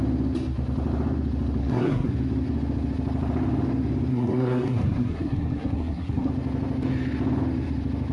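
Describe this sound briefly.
Honda Tiger 200 cc single-cylinder four-stroke engine in a Kawasaki KLX S, running steadily just after being started, with a few brief rises in revs.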